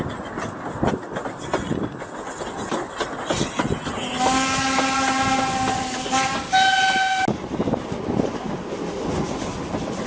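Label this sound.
steam train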